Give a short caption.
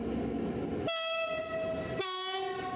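An EU07 electric locomotive hauling a passenger train runs in past the platform, its motors and wheels growing louder as it draws alongside.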